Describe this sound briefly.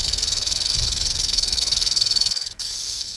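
Rattlesnake rattling its raised tail: a continuous, high, dry buzz that holds steady.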